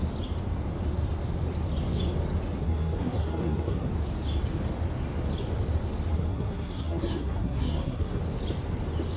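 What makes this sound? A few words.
birds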